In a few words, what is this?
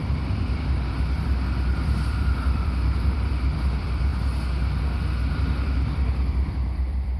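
vehicle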